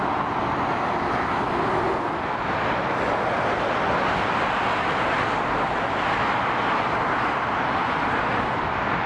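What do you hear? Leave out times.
Steady road traffic on a dual carriageway: the tyre and diesel engine noise of lorries and cars driving past, with small swells and dips as individual vehicles go by.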